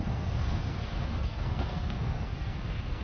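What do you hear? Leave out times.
Wind buffeting the microphone and skis hissing and scraping through crusty snow on a fast downhill run, a steady rushing noise.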